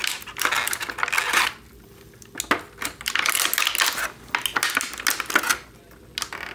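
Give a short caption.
Thin clear plastic packaging tray being handled and pried apart, crackling and clicking in irregular bursts.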